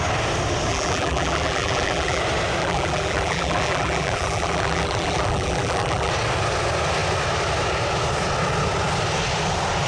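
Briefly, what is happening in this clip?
Jet airliner taking off.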